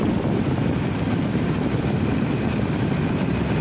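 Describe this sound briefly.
Light propeller aircraft's piston engine running steadily.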